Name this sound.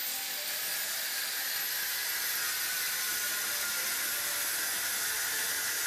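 angle grinder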